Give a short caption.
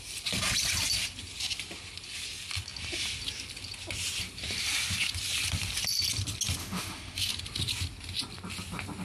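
Long-coat chihuahua puppies playing: paws scrabbling and rustling on a nylon mat, in irregular spells of scratchy noise, with brief high squeaks now and then.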